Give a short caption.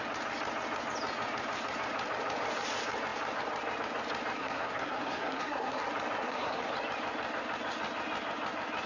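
Narrowboat's diesel engine running steadily, with an even, rapid knocking beat.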